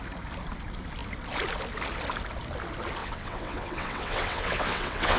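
Fast-flowing river water rushing steadily, with two louder splashing surges, about one and a half seconds in and near the end.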